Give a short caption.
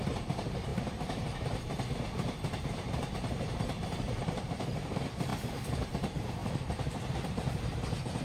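Container freight train passing close by: a steady rumble with the wagons' wheels clattering over the rails, fading as the last wagons pull away.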